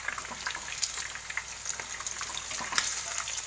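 Chicken pieces deep-frying in hot oil in a kadhai: a steady bubbling sizzle dotted with small crackles, with a slotted spoon stirring and turning the pieces in the oil.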